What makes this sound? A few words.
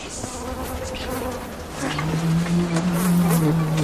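fly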